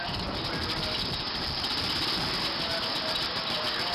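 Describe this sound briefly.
Engine of a First World War army lorry running as the lorry drives slowly, with people's voices around it.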